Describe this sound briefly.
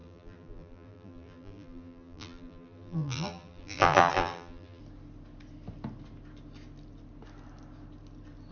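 Kitchen utensil scraping and tapping against a bowl as a thick cheese mixture is scooped out and spread into a steel cake ring: scattered light clicks and knocks.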